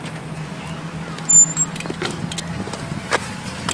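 Handling noise from a recording camera being picked up and moved: a few light, scattered clicks over a faint, steady low background hum.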